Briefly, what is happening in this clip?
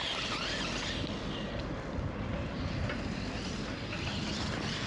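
A Traxxas Rustler BL-2s RC truck's brushless motor whining up and down in pitch as it is driven, with tyre and ground noise.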